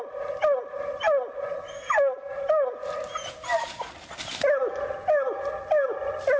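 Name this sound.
dog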